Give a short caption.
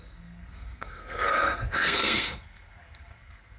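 A man crying in grief without words: several heavy breaths.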